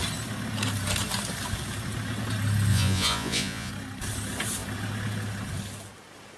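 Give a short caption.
Safari vehicle's engine idling with a steady low hum.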